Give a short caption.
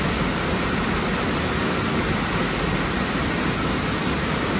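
Drying blowers of a 2003 WashTec SoftCare Pro rollover car wash running in the drying stage, a steady rush of air that holds level throughout.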